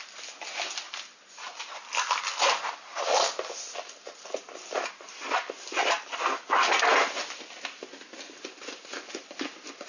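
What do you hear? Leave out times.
A rolled diamond-painting canvas in clear plastic film and a large white paper sheet being handled and rolled up, rustling and crinkling in uneven spells.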